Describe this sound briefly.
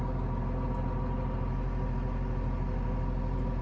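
Tractor engine running steadily, heard from inside the closed cab: an even low drone with a faint steady whine above it.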